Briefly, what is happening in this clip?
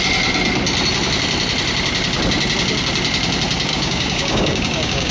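Street traffic on a wet road.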